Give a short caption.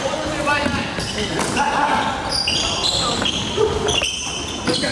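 Indoor basketball play on a wooden court: a basketball bouncing off the floor, sneakers squeaking in short, high chirps, and players calling out, all echoing in a large gym hall.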